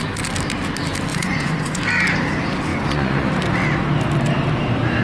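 A crow cawing, clearly a little after two seconds in and again more faintly near four seconds, over a low steady background hum.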